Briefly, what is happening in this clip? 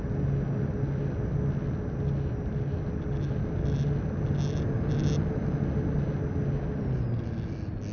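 Onboard sound of an RC model airplane's electric motor droning steadily in flight, with wind rushing past the airframe.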